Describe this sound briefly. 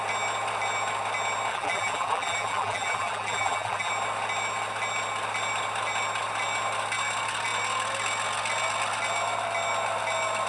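Diesel switcher locomotive sound.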